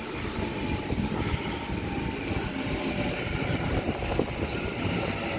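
Sydney Trains Waratah double-deck electric train running in alongside the platform: a rough rumble of wheels on rails with a faint whine above it, growing louder as the cars draw level.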